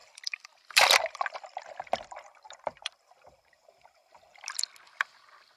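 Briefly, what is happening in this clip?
A kayak capsizing and rolling back upright in a pool: loud splashing as it goes over.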